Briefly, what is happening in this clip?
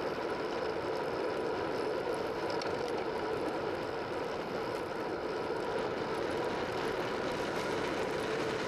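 Steady, fairly quiet rolling noise of a bicycle riding along a road, picked up by a camera mounted low on the bike.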